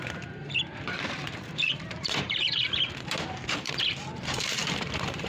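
Budgerigars chirping in short high calls while wood and wire mesh knock and rattle in irregular clatters as the cage is handled.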